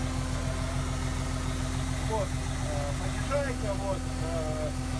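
Loud, steady idle of a Jinma 264 tractor's three-cylinder engine, heard from inside the cab.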